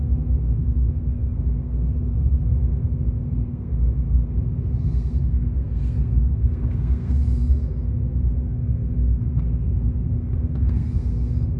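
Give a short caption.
Steady low room hum with a faint steady tone underneath.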